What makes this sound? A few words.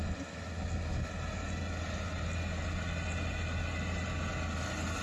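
combine harvester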